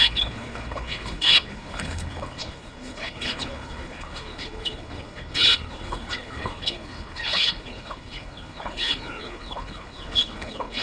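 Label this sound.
budgerigar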